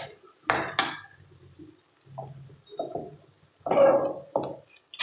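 Metal spoon scraping and clinking against a metal kadai while eggs are stirred into fried onion-tomato masala for egg bhurji, in a few separate strokes with the longest scrape about four seconds in.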